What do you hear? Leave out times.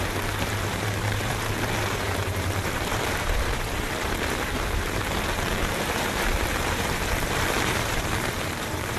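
Heavy rain falling steadily from an approaching hurricane.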